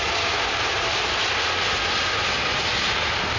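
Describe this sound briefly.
Boeing 787's twin turbofan engines spooling up for takeoff.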